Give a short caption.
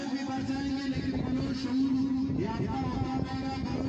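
A man speaking through a handheld microphone and portable loudspeaker, over a steady low hum that runs without a break.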